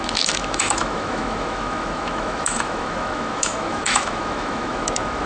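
Keys of a Zebronics Max Pro mechanical keyboard with Outemu switches being pressed as Fn key combinations to switch its lighting modes. About half a dozen sharp clicks, single or in quick pairs, spaced unevenly a second or so apart.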